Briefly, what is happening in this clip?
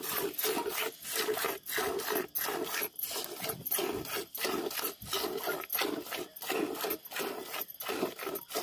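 Cow being milked by hand.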